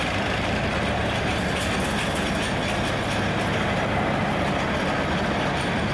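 Farm tractor's diesel engine running steadily at low speed while towing a trailer-mounted wheat thresher.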